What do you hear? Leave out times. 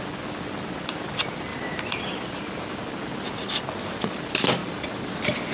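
Scattered soft clicks and crackles of a thin plastic drink bottle being handled and marked with a felt-tip marker.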